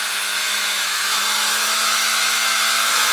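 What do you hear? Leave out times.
Suzuki GSX-R 750 K8's inline-four engine running hard on track, heard from a bike-mounted camera with heavy wind rush.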